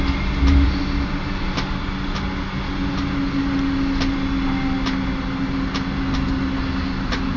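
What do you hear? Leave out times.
Inside a moving passenger train: a steady rolling rumble and hum.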